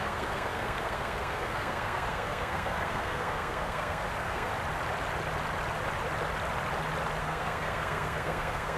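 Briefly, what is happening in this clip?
Shallow river water flowing steadily over stones, a constant rush and ripple.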